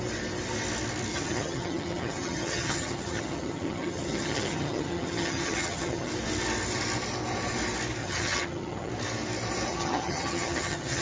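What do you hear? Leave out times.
Wood lathe running while a hand-held turning tool cuts a spinning resin pen blank: a steady motor hum under continuous rough scraping from the cut.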